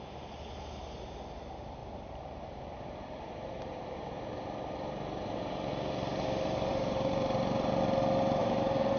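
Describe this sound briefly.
Ride-on miniature train rolling past on its track.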